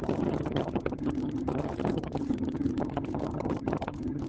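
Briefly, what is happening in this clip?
Steady low hum from a moving vehicle, with rough buffeting from wind on the camera's microphone throughout.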